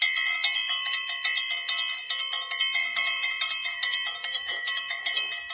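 A hand-held bell rung over and over, about two to three strokes a second, each stroke ringing on into the next.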